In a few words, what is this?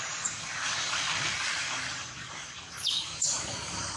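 bird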